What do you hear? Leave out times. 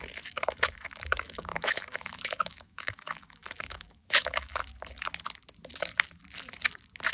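Hands squeezing and kneading a bar of Dove shea butter soap in thick foam, a steady wet squelching and crackling of lather, with a couple of brief pauses.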